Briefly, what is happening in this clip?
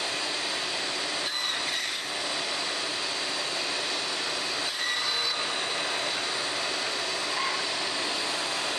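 CNC band saw running and cutting stacked wooden blocks into spoon blanks.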